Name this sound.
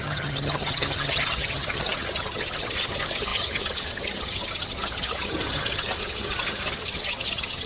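water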